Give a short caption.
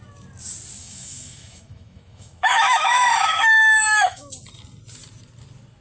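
Roosters crowing.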